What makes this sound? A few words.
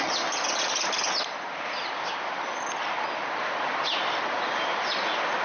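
car road noise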